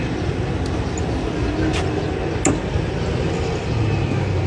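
Steady low rumble of a vehicle, with a few sharp clicks; the loudest click comes a little past halfway.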